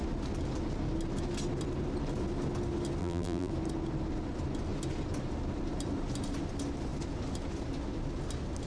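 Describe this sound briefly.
Boeing 787-9 jet engine at high power during a runway roll, heard inside the cabin: a loud, steady roar with a deep rumble underneath.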